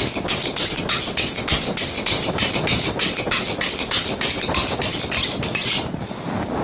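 A kitchen knife drawn rapidly back and forth along a sharpening steel, a quick metal-on-metal scraping at about six strokes a second, which stops about five and a half seconds in.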